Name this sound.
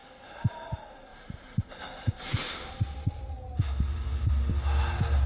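heartbeat effect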